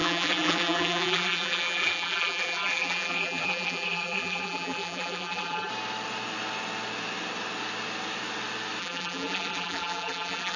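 Electric mixer grinder (Preethi) running at high speed, grinding bread pieces into crumbs in its stainless steel jar. It starts abruptly, rises briefly in pitch as it spins up, runs steadily and cuts off near the end.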